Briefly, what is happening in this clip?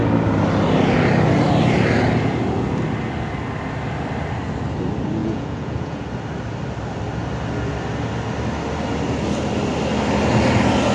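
Road traffic passing close by.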